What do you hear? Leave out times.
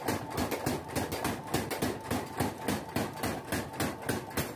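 Motor-driven mechanical forging hammer pounding hot leaf-spring steel in rapid, steady blows, forging a golok (machete) blade, with a hand hammer striking on an anvil alongside.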